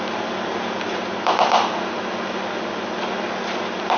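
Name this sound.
measuring spoon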